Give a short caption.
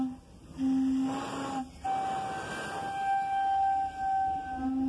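Steam locomotive's whistle blowing several blasts.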